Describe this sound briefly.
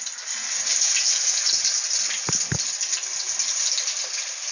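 Breadcrumb-coated potato rolls deep-frying in hot oil in an aluminium kadai: a steady sizzling hiss with small pops.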